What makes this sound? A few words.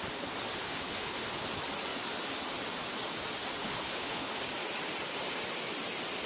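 waterfall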